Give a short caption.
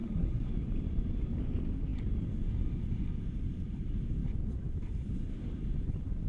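Wind buffeting a camera microphone during a paraglider flight: a steady, loud, low rumble of rushing air.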